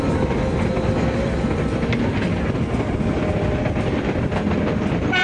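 Train running with a steady rattle and clatter of wheels on the rails, and a short horn toot near the end.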